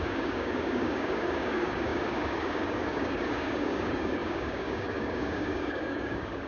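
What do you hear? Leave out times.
Freight train of pocket wagons loaded with truck semi-trailers rolling past, a steady loud rumble of wheels on rail.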